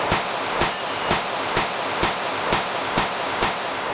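Nighthawk Custom Fire Hawk .45 ACP 1911 pistol fired in a rapid string, eight shots at about two a second, with the echo of each report carrying on into the next.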